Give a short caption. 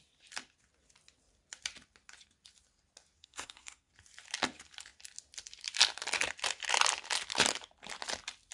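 Soft pink clay being squeezed, stretched and torn apart by hand, giving crackly tearing sounds.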